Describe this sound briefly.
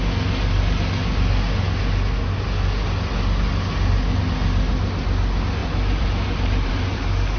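Sport-fishing boat's engine running steadily underway, a constant low drone, with the rush of churning water from the wake.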